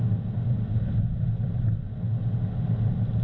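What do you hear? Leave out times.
Cabin sound of a 2015 Honda Civic Type R's 2.0-litre turbocharged four-cylinder held flat out near 7000 rpm in sixth gear at about 280 km/h top speed, a loud steady drone.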